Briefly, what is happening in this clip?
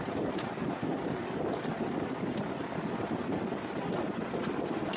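Steady mechanical background noise in a garage, broken by scattered sharp metallic clicks and clinks of hand tools working on the engine.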